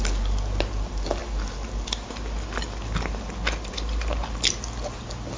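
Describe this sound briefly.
A person chewing and biting into fried chicken wings, heard close up, with many small sharp clicks scattered throughout.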